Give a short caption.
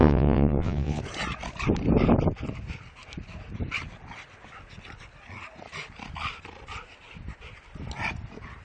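Dogs play-fighting, a cocker spaniel and a black-and-white mixed-breed dog, with short yips and barks.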